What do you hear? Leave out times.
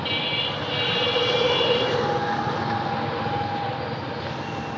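Steady rumble of a passing vehicle.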